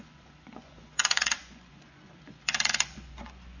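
A Seiko Chime mantel clock being wound with its key: two quick bursts of rapid ratchet clicks, about a second and a half apart, as each turn of the key winds the run-down mainspring.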